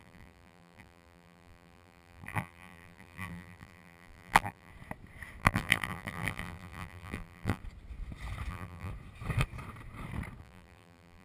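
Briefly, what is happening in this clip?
Handling noise from the wearable action camera as it is moved and fumbled with.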